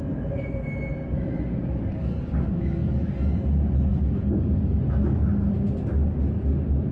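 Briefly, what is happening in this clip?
Tram running along its rails, heard from inside the car.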